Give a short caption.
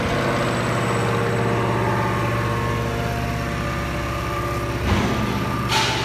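Electric motor and hydraulic pump of a scrap metal baler running steadily, a loud hum with several steady tones.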